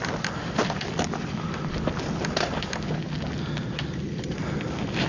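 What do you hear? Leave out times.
Irregular sharp cracks of airsoft guns firing single shots, over a rough low rumble of wind and movement.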